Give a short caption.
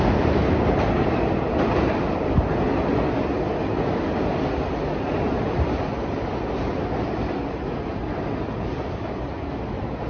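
New York City Subway train running through the station on its rails, a continuous rumble and roar with occasional wheel clacks over rail joints.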